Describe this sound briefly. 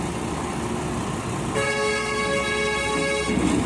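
Diesel engine of a Doosan DX140W wheeled excavator running steadily while it digs and loads.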